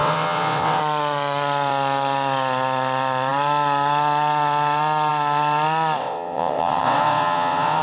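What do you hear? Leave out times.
Tuned-up New West 588 two-stroke chainsaw at full throttle, cutting into a hardwood trunk. Its pitch dips and recovers several times.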